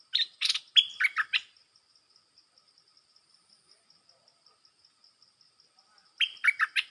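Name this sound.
bulbul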